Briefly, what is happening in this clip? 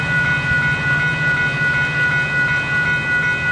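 Railroad grade-crossing warning bell ringing steadily over a low, constant rumble, heard from inside a car waiting at the crossing.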